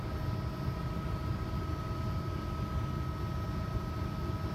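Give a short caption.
Helicopter in flight heard from on board: a steady, loud rumble of the rotor and engine, with several steady whining tones above it.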